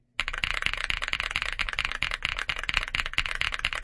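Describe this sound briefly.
Fast typing on a Womier RD75 mechanical keyboard with Womier full-POM linear switches and double-shot PBT Cherry-profile keycaps: a continuous dense clatter of keystrokes. It breaks off into brief silences several times.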